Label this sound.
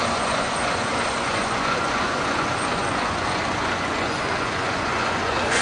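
street traffic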